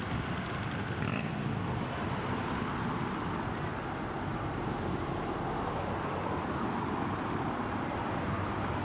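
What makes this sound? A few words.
road traffic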